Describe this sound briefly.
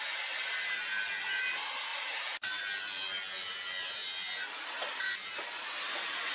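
Angle grinder with an abrasive disc grinding a forged steel machete blade: a continuous high, rasping grind of abrasive on metal that shifts abruptly in loudness and tone several times.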